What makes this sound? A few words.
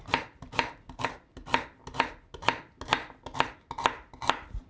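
knife chopping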